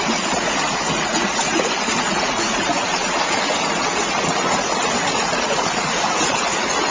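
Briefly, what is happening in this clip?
Shallow rocky stream running over stones in a steady rush of water.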